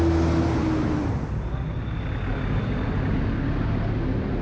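A bus engine running as the bus pulls away, its low drone fading out after about a second. Then steady street traffic noise.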